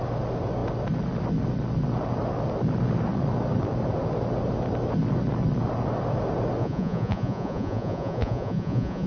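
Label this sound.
battle rumble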